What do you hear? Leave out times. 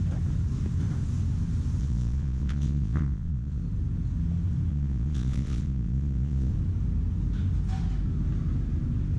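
Steady low rumble of a small restaurant's background noise, with a few faint clicks and clinks scattered through it.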